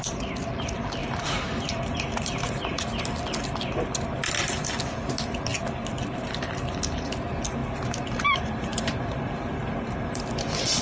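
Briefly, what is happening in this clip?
Capuchin monkey eating at close range.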